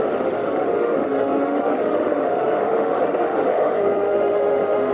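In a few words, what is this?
race car engine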